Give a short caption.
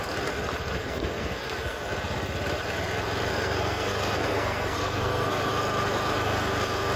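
Motorcycle riding slowly along a dirt track.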